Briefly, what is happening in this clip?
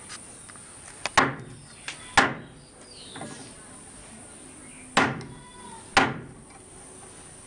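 Hammer striking a wood chisel as it cuts into a wooden door frame. There are two blows, a pause.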